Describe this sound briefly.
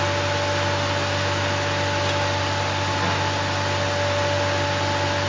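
Band saw running steadily and cutting a green aspen log, with a constant low hum, a steady tone and an even hiss.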